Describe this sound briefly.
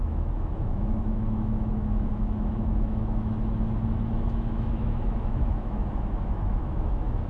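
Cabin noise of a BMW 730d cruising at motorway speed: steady road and tyre roar under the low hum of its 3.0-litre straight-six diesel.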